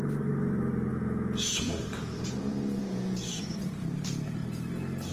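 Turbocharged Mitsubishi Evo VIII engine running at low speed as the car rolls slowly, its pitch rising briefly near the middle. Several short, sharp cracks are scattered through it.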